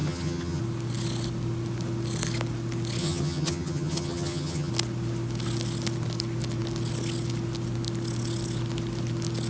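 Kitten purring steadily while suckling on a shaggy fur rug, with small clicks and soft rustles recurring about once a second as it nurses on the fur.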